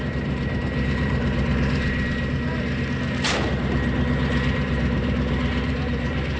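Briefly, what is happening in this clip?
An engine running steadily.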